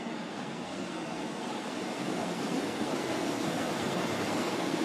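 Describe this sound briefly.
Electric MTR Disneyland Resort Line train coming into the station and running along the platform screen doors.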